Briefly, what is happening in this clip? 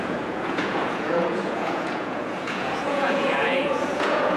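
Youth ice hockey game heard from rinkside: a steady rink din with scattered knocks of sticks and puck.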